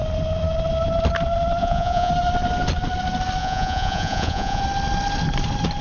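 Electric motor of a solar-powered railway trolley whining as it runs along the track, its pitch rising slowly as the trolley gathers speed, over a loud rumble of wheels on rail with a few sharp clicks. The sound cuts off suddenly near the end.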